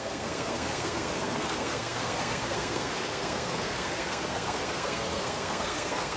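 Shallow river water rushing steadily over and around rocks.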